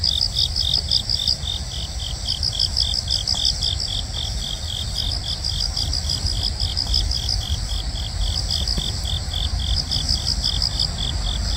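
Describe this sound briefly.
Crickets singing: a steady, rapidly pulsing trill.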